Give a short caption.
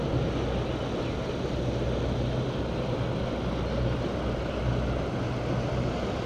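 Steady wind noise and outdoor ambience on the water.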